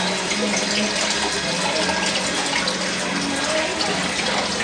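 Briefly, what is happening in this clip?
Aquarium water bubbling and splashing steadily at the surface, where the tank's aeration keeps the surface churning.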